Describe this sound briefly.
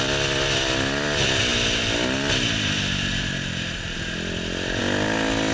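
KTM 250 EXC two-stroke dirt bike engine revving up and falling back over and over as the rider opens and closes the throttle through the sand, with brief dips where it backs off. Short low knocks from the bike over bumps and wind rush on the microphone are heard along with it.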